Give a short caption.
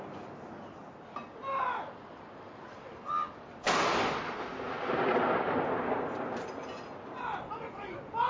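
Ceremonial artillery firing a gun salute.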